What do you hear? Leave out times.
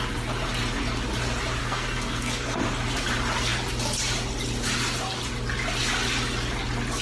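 Kitchen tap running into a sink while dishes are washed, with a few sharp clinks of dishware now and then. A steady low hum runs underneath.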